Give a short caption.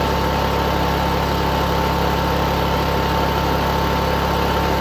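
Engine of a log-sawing machine running steadily.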